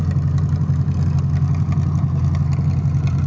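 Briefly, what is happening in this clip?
1927 Ford Roadster hot rod's engine idling steadily, a low even drone with no revving.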